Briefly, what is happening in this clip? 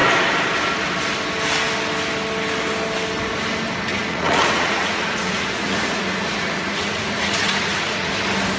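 Steady mechanical running of a horizontal cardboard baler and its feed conveyor.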